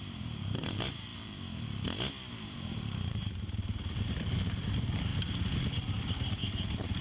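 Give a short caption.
Trials motorcycle engine running at low revs with repeated sharp throttle blips and revs as the bike is ridden up a steep rocky section. Scattered clicks and knocks come from the bike on the rock, with the voices of onlookers underneath.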